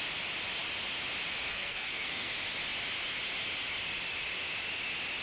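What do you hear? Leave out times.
Blade 180QX quadcopter's motors and propellers heard through its onboard camera's microphone.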